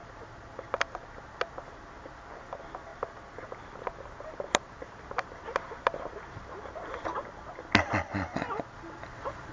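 Boxer mother and her newborn puppies making small wet clicks and squeaks as she licks and nuzzles them, with a louder cluster of squeaks and smacks about eight seconds in.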